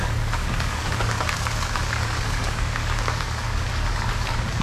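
Van running slowly, a steady low engine rumble heard from inside the cabin, with a light scattered crackling over it.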